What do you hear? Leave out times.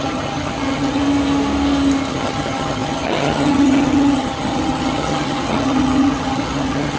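Volvo crawler excavator's diesel engine and hydraulics running under load as it digs.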